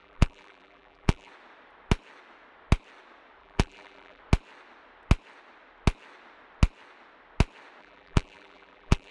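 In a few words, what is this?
rifle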